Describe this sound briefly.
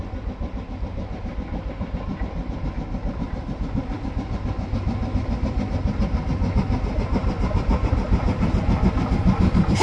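A C11 tank steam locomotive hauling a passenger train, its running sound a low rhythmic beat that grows steadily louder as it approaches.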